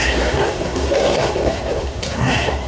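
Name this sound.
rummaging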